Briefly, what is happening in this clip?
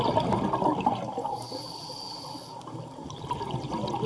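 Scuba diver breathing through a regulator underwater.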